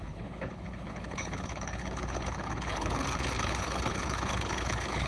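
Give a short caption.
Kubota SVL75 compact track loader's diesel engine running steadily as the machine drives on its rubber tracks.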